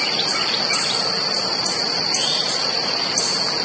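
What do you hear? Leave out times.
Steady high-pitched insect drone from crickets.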